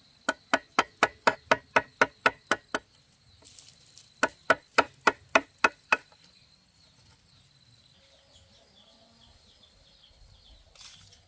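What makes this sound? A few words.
wood knocking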